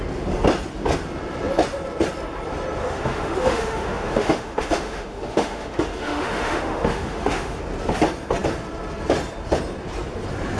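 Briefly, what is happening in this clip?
Loaded freight boxcars rolling past close by, their wheels clacking over the rail joints in a steady rhythm of paired knocks under a continuous rumble.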